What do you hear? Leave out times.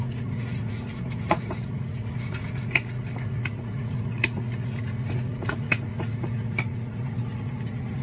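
Steady hum of a microwave oven running, with a metal spoon clinking now and then against a ceramic bowl as tuna and sour cream are stirred.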